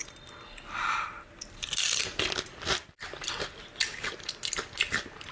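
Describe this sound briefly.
Pani puri being eaten close to the microphone: crisp, hollow puri shells crunching in repeated sharp bites, with chewing in between.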